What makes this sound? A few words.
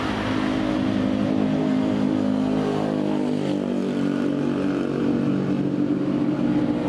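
vehicle engine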